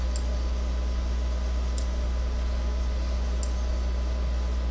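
Four sharp computer mouse clicks about a second and a half apart, placing anchor points with the pen tool, over a steady low electrical hum.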